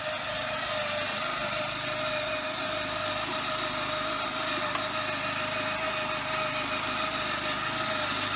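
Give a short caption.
Small petrol engine of a walk-behind lawn corer running steadily as the machine is pushed across the lawn, punching plugs out of the turf.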